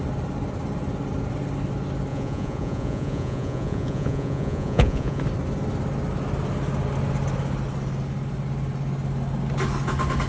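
2017 Nissan Sentra engine idling steadily, heard from inside the cabin, with a single sharp click about four and a half seconds in and a brief patter of light ticks near the end.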